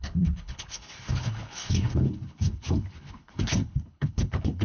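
Foam ice chest lid being swung shut and pressed down by hand, with rubbing of foam on foam and a quick run of knocks and thumps in the second half.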